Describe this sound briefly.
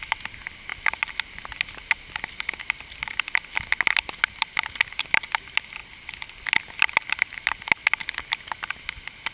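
Heavy rain: a dense, irregular patter of raindrops striking close to the microphone, over a steady hiss of the downpour.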